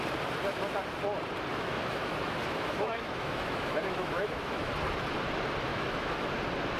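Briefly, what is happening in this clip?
Steady rush of whitewater churning below a dam spillway, with a few faint voices mixed in.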